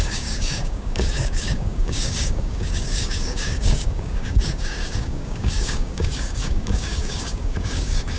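Marker pen writing on a paper chart: a run of short, scratchy strokes with brief pauses between them.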